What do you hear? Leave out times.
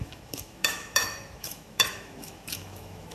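A metal fork clinking and scraping against a glass dish while mashing sardines into beaten egg.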